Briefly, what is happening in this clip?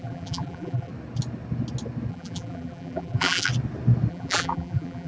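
Trading cards handled in the hands: faint scattered clicks and rustles of card edges and surfaces.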